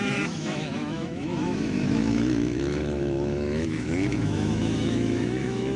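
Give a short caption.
Motocross bike engines revving hard on a dirt track, the pitch rising and falling again and again as the riders accelerate and back off through the corners, with more than one bike heard at times.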